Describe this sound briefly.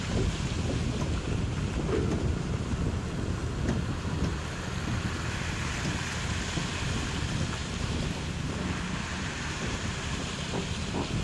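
The tyres of a long road train's multi-axle trailers, loaded with steel rails, rolling past over gravel.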